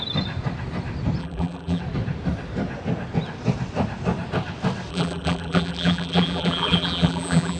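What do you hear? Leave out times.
BR Standard Class 7 'Britannia' steam locomotive approaching with a train: a regular beat of exhaust chuffs.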